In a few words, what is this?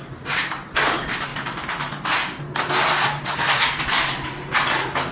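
trowel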